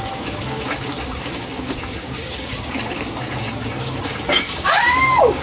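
Water from a hose trickling steadily into a plastic washtub during a child's bath. About four seconds in there is a sharp knock, followed by a short high voice sound that rises and then falls in pitch.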